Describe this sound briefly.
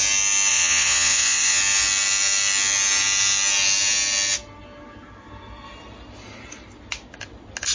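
Xiaomi Mijia electric nose and ear hair trimmer switched on.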